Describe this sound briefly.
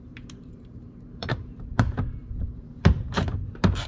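Hand ratchet with a 10 mm socket on an extension clicking as it backs out a short door-panel bolt.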